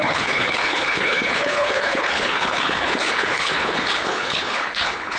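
Audience clapping and cheering, dying down near the end.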